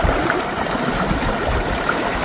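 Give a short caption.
River water running steadily, an even rushing and gurgling, with a few faint clicks on top.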